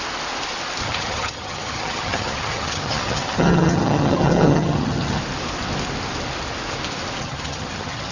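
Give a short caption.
Heavy rain falling steadily in a city.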